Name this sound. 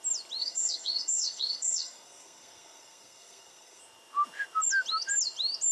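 songbird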